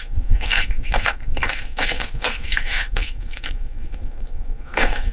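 Paper banknotes and a card rustling and crinkling against clear plastic envelopes as a stack of cash is handled and tucked into a binder's envelope pocket. Irregular quick crinkles and light taps, easing off a little before the end, then picking up again.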